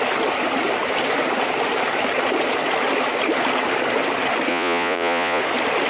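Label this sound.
stream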